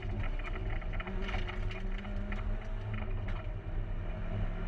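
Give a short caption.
Peugeot 106 1600 rally car's engine heard from inside the cabin at stage pace, its pitch rising and falling again and again as it is revved through the gears, over a constant rumble of tyre and road noise with frequent knocks and rattles from the shell.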